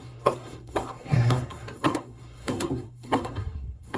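Screwdriver turning a screw into a chrome bathtub overflow faceplate, with irregular small metal clicks and scrapes as the screw is driven.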